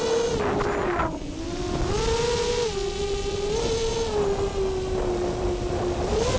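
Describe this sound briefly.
Motors and propellers of an ImmersionRC Vortex FPV racing quadcopter whining in flight, as heard by its onboard camera. The pitch wavers up and down with the throttle, and several loud rushes of wind noise hit the microphone.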